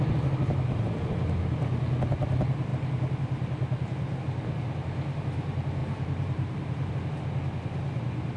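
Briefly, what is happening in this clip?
Cummins ISL9 inline-six diesel engine of a NABI 40-SFW transit bus running under way, heard from inside the bus as a steady low drone.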